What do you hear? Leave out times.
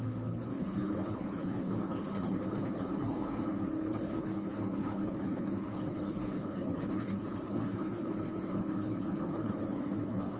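CAT E120B excavator, heard from inside the cab: the diesel engine runs steadily under working load while the K3V hydraulic pump drives the boom and bucket through digging and swinging. A faint whine rises and falls a few times.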